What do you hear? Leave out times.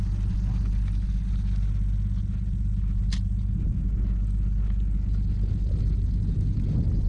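Wind buffeting the microphone: a loud, steady low rumble, with a few faint clicks scattered through it.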